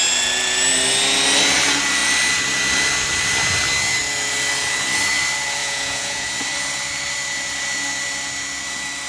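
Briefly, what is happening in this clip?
Gaui Hurricane 550 radio-controlled helicopter spooling up.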